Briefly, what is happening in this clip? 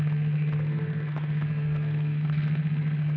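Dark ambient noise drone: a steady low electrical-sounding hum with scattered crackling clicks over it.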